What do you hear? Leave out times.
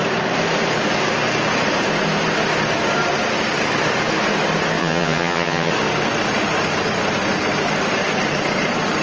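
A 1949 Case LA tractor's four-cylinder engine running steadily at idle.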